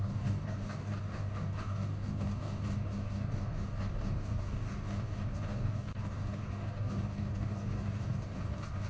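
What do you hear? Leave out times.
Ceiling fan running, its motor giving a steady low hum under the even whoosh of the blades.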